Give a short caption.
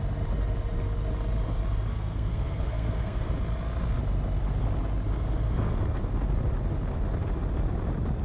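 Onboard sound of a motorcycle riding a gravel track: wind rush on the camera microphone blends with engine and tyre noise into a steady rumble.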